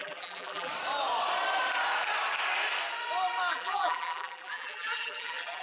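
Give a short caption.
Futsal game play on a wooden indoor court: shoes squeaking on the floor, the ball being kicked and bouncing, and players shouting, echoing in the hall.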